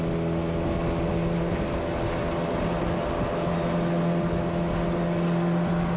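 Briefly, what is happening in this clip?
Small outboard motor on an aluminium boat running steadily at speed.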